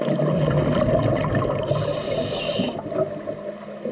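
Scuba diver's breath underwater: a loud, low, bubbling rumble of exhaled air leaving the regulator for about three seconds, with a hiss from the regulator joining in the middle.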